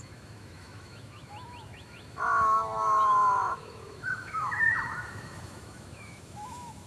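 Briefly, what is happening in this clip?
Crow calling.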